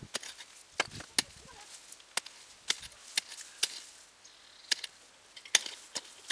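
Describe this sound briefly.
A short-handled hand hoe chopping and scraping into a heap of loose soil while potatoes are dug out, in irregular strokes with small sharp clicks of clods and stones.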